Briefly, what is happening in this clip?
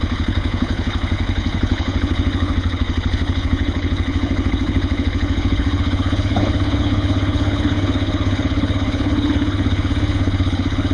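Farm tractor engine idling with an even, rapid throb.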